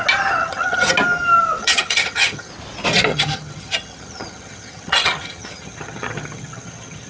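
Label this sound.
rooster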